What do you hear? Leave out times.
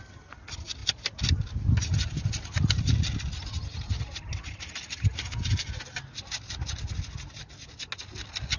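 Bamboo being split and shaved into thin strips with a knife: irregular sharp cracks, clicks and scraping.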